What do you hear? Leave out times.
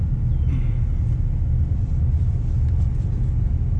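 A loud, steady low rumble.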